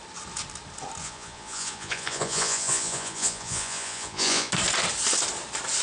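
A sheet of paper being folded and creased by hand on a wooden tabletop: soft rustling and sliding that builds from about one and a half seconds in, with a few sharper crackles near the end.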